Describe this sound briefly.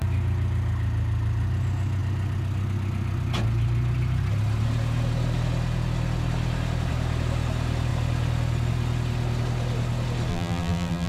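Narrowboat engine running steadily as the boat cruises along the canal.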